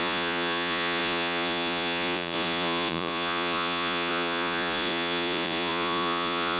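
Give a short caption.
Jet airliner engines running at an airport, a steady even rushing noise.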